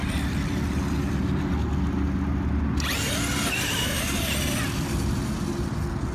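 Traxxas X-Maxx 8S electric RC monster truck driving on grass; about two and a half seconds in, its brushless motor whines up sharply for about two seconds as the truck accelerates hard into a wheelie, over a steady low rumble.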